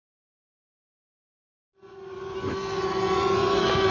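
Silence, then about halfway in a small DJI quadcopter drone's propellers spin up: a steady whine with many overtones that grows louder.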